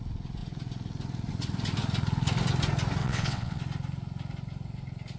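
Motorbike engine running, growing louder to a peak about halfway through and then fading.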